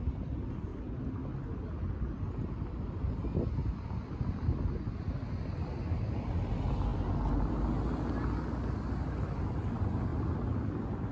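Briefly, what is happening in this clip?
City street traffic.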